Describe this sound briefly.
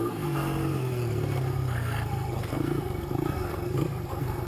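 Small single-cylinder four-stroke dirt-bike engine, a 2005 Honda CRF100, running as it is ridden over rocky trail, its pitch rising and falling with the throttle.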